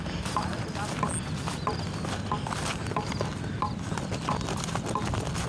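Footsteps at an even walking pace, about three steps every two seconds, each one a short sharp tap.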